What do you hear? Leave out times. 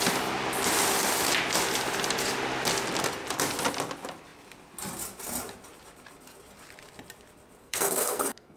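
A steel blade rapidly chopping a thin hard-candy rope into small pieces on a granite block.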